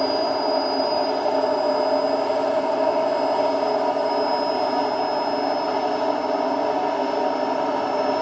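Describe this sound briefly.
Indesit IWD71251S washing machine drum spinning, with a steady rumble and a motor whine that rises slowly in pitch as the drum speeds up. The rumble is the drum bearings, which are starting to go.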